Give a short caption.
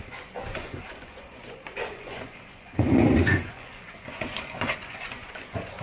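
Small clicks and rattles of wires and connectors being handled on the circuit boards of an opened CRT television.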